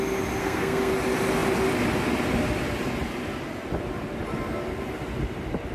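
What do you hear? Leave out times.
Electric locomotive and the Cassiopeia's double-deck sleeper coaches rolling past along the platform as the train pulls into the station.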